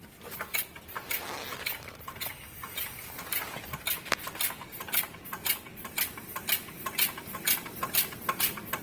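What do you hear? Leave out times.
Two-stroke weed eater engine converted to run on compressed air, running with a fast, even clacking and puffing: each beat is the slam valve being knocked open and letting a burst of air into the cylinder.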